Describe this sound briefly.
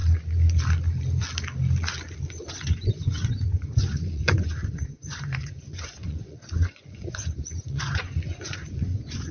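Wind rumbling on a handheld microphone, with footsteps crunching on a gravel path.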